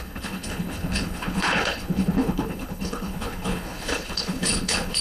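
Hand saw rasping through a compacted, root-bound root ball in quick repeated strokes. The strokes get sharper and louder near the end.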